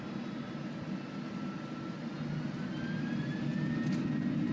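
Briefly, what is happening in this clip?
Boeing 747-400's GE CF6 turbofans heard from inside the cabin, spooling up to takeoff thrust.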